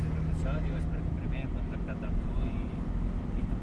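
Road vehicle driving along a paved mountain road: steady engine and road rumble, with a low engine hum that drops away about one and a half seconds in.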